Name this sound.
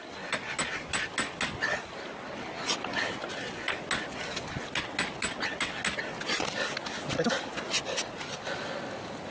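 hammer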